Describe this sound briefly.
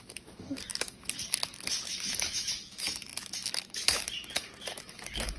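Hockey card pack wrapper crinkling and tearing as it is pulled open by hand.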